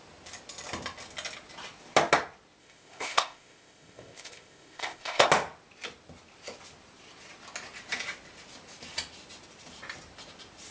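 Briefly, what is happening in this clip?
Kraft cardstock box being folded and pressed shut by hand on a crafting mat: scattered rustles, rubbing and taps, with a few sharper clicks spread through.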